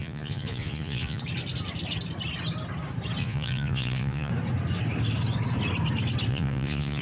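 A dense chorus of small caged birds chirping without pause, over a steady low hum.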